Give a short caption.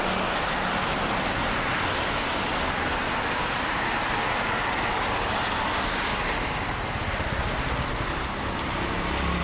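Road traffic on a city street: a steady wash of passing vehicles.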